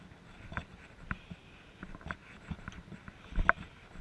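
Footsteps of a hiker walking on a dirt forest trail: scattered soft steps and knocks, the loudest a little before the end.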